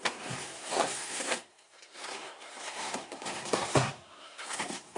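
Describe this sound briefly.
Cardboard boxes and paper being handled.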